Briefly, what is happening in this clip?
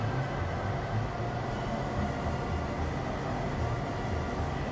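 Tire-shop machinery running with a steady low rumble and a few short metal clanks as a tire is worked on a tire changer.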